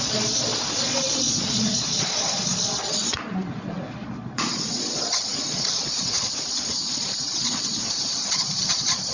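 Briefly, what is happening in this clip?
Ultrasonic dental scaler running, its water spray making a steady high hiss as the tip works along a dog's teeth.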